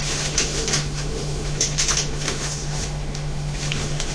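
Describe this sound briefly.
Plastic and paper food packaging rustling and crinkling in short irregular bursts as items are handled.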